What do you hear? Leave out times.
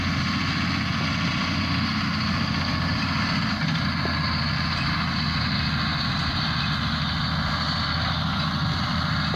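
John Deere loader tractor's diesel engine running at a steady hum as the tractor drives across the field.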